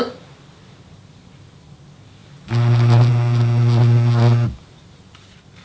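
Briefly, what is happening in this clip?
Mobile phone vibrating on a wooden bedside table.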